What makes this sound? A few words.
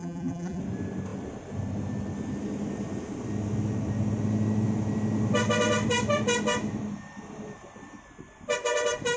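bus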